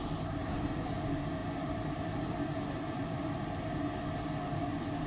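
Steady hum and drone inside a SEPTA Market-Frankford Line subway car standing at a station, with a low rumble under a steady higher tone from the car's idling onboard equipment.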